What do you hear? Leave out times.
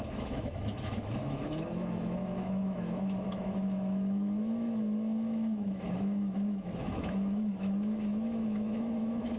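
Volvo 940 Group H rally car's engine at high revs, heard from inside the cabin, pulling hard and climbing through the gears.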